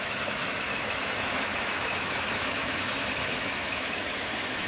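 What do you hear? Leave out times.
A diesel locomotive hauling passenger coaches passes by.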